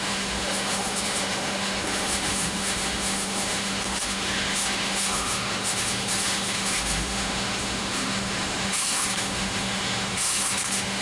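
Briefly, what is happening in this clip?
Felt-tip marker scratching across paper in quick, repeated strokes drawn along a wooden stick used as a straightedge, sped up fourfold, over a steady low hum.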